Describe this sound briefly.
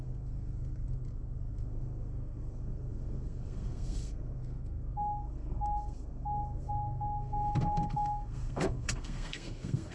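A car's parking-sensor beep repeating faster and faster, the sign of the car closing in on an obstacle, over the low hum of a 2022 Mazda3's 2.0-litre SKYACTIV-G engine creeping along.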